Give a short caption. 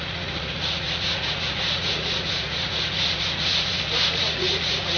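Hand sanding along the edge of a wooden cabinet door panel: quick, repeated back-and-forth rasping strokes, with a steady low hum underneath.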